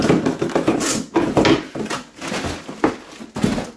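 A small cardboard shipping box being handled and opened by hand: irregular scraping, rustling and light knocks of cardboard and packing, which stop abruptly near the end.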